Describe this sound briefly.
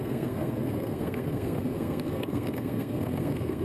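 Marshall steam roller travelling along the road: a loud, steady rumble of the moving engine and its rolls.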